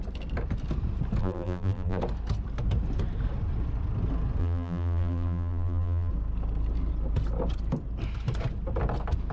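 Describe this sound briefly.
Steady low wind rumble on the microphone aboard a small boat at sea.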